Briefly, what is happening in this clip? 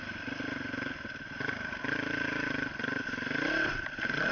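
Dirt bike engine revving up and down while the bike is ridden along a rough forest trail, its pitch rising and falling with the throttle.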